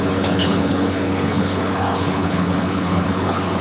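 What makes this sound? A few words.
machine hum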